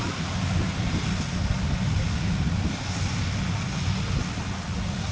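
Kubota DC70 combine harvester running steadily while cutting rice: a continuous low engine drone with the hiss of the cutting and threshing machinery above it.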